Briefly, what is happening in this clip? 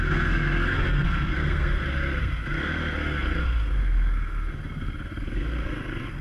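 Honda CRF250X dirt bike's single-cylinder four-stroke engine at low speed, its revs rising and falling in short pulls of the throttle.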